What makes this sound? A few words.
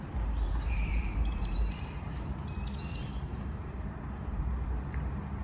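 tram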